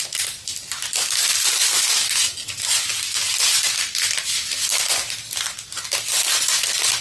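A strip of small clear plastic bags holding diamond painting drills crinkling as it is handled and folded, in irregular crackles.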